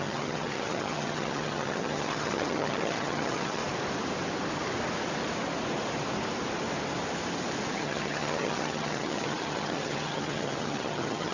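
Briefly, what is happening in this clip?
Whitewater of a large river rapid.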